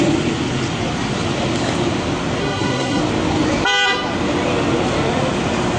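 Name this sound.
car horn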